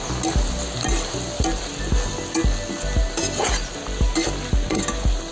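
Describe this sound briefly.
Metal spatula scraping and clinking against a steel kadai again and again as diced potatoes and capsicum are stirred, over a steady sizzle of vegetables frying in oil.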